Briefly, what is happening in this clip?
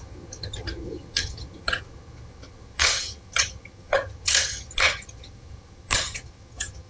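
Plastic back cover of a Samsung Galaxy M20 snapping onto the phone's frame.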